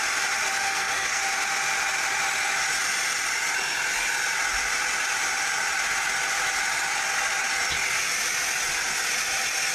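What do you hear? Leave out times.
Handheld hair dryer running steadily on its highest setting, blowing hot air to dry water out of an electric scooter's controller board and wiring.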